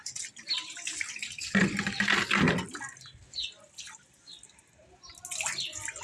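Water splashing in a plastic bucket as a baby sitting in it moves its hands through the water, with a loud spell of splashing about one and a half seconds in.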